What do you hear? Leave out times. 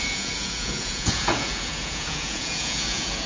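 Automatic industrial vacuum forming machine running with a steady hiss of air.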